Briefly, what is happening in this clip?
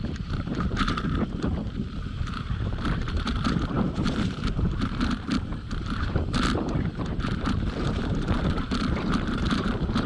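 Mountain bike rolling down a dry dirt trail covered in fallen leaves: steady wind buffeting on the microphone, tyres crunching over leaves and dirt, and frequent sharp clicks and knocks as the bike rattles over bumps, with an on-and-off high buzz.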